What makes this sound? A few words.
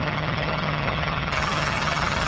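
tractor engine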